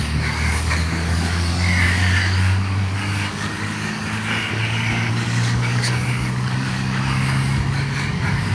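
A motor vehicle's engine running with a low, steady drone that shifts in pitch about three and a half seconds in.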